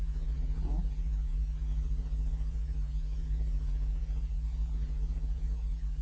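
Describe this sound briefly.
Steady electrical mains hum with a buzz in the recording, unchanging throughout.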